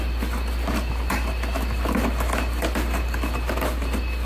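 Cat's claws scratching and scrabbling on a corrugated cardboard scratcher: irregular scrapes and taps, with two sharper ones about a second and two seconds in.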